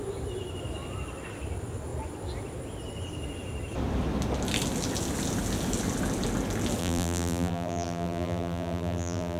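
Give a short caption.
Garden ambience of insects and birds.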